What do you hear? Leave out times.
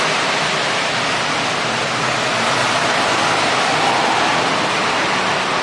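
Steady, even wash of indoor arcade noise from the claw machines, coin changer and ventilation, with no single sound standing out.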